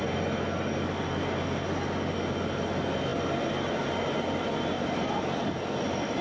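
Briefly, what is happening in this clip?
Two EMD 12-710G3B twelve-cylinder, two-stroke turbocharged diesel engines running steadily, loud, with steady high whining tones over the rumble.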